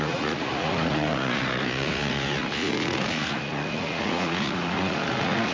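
Several motocross dirt bikes racing together, their engines revving up and down over one another.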